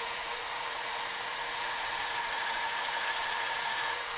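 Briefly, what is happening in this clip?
Power drill with a small bit boring a pilot hole for a nail into OSB board.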